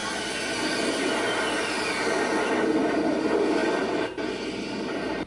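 Loud audience cheering and shrieking, with many shrill, drawn-out screams over a dense crowd noise; it cuts off suddenly near the end.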